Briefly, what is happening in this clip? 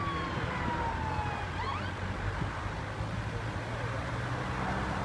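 Car engine and road noise heard inside the cabin.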